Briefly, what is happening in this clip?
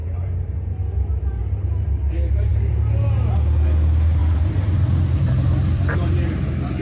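A tour boat's engine drones steadily, heard from inside the boat.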